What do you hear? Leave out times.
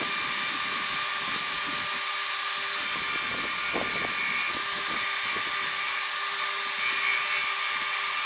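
Belt grinder running with a steady whine while a forged steel knife blade is ground on the belt, giving a continuous grinding hiss.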